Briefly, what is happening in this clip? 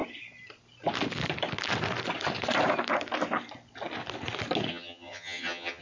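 Paper and cardboard rustling and crinkling as sheets, books and box contents are handled and laid out on a felt table, with small taps and knocks.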